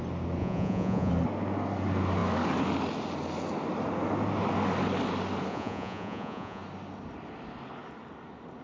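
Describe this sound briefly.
Road traffic: engines running and vehicles passing.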